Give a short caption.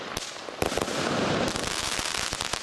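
Consumer firework battery (a 16-shot Festa & Fireworks 'Monster' cake) firing shot after shot.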